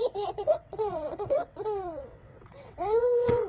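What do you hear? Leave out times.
Babies laughing in several short runs one after another, each with its own rhythm of quick, pitched laughs, separated by brief breaks.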